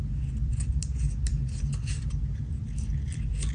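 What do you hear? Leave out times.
Light, irregular metallic clicks from the steel buckle and keeper of a resin G-Shock watch strap being handled by fingers, over a steady low hum.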